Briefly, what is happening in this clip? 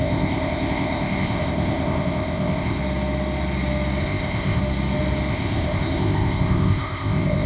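Caterpillar M315D wheeled excavator's diesel engine running as the machine digs and swings.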